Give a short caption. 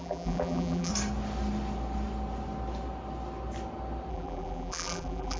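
A spatula working a wok during stir-frying: scattered clicks and clatters of metal on the pan.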